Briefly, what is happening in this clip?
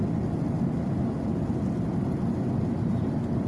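Steady cabin noise inside an Airbus A380-800 in its climb: engine and airflow noise, strongest low down.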